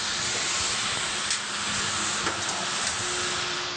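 Steady rushing hiss of a running cooling tower's fan air and falling water, with a faint low hum under it. A few short sharp clicks break through it.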